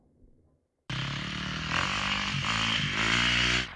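Dirt bike engine running loud close to the microphone, its pitch rising and falling as the throttle is worked. It starts abruptly about half a second in and cuts off just before the end.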